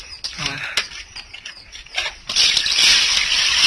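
Short knocks and rustles of a plastic basket being fitted over a plastic bucket of fish, then, about two and a half seconds in, a loud rush of water as the bucket is tipped over and drains through the basket, splashing onto concrete.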